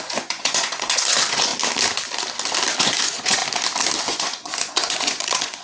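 Plastic parcel packaging crinkling and rustling as hands unwrap and pull it open, with irregular crackles and rustles of the wrapping.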